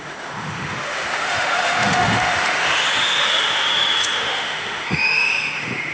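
Fairly faint audience applause that builds about half a second in, is fullest in the middle, and dies away near the end.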